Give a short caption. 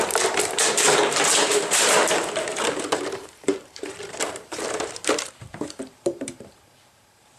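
A stacked pyramid of empty plastic water bottles collapsing onto a hardwood floor.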